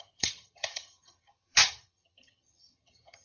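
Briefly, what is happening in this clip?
Plastic toy pump-action rifle being worked and handled.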